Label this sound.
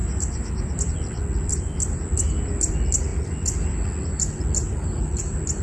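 insect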